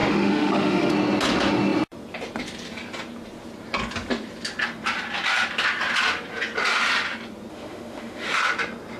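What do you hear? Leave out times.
A silicone spatula stirring and scraping against a stainless steel pot.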